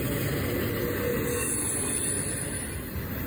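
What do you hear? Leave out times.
Double-stack intermodal freight cars rolling past: a steady low rumble with the wheels clacking on the rails.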